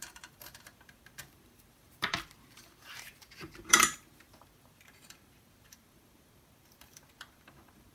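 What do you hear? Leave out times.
Irregular small clicks and taps from a tool and fingers working over the TRS-80 Model 1's circuit board and its socketed chips.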